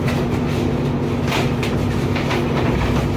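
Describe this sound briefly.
Paper forms and a cardboard folder being handled: faint rustles and light taps.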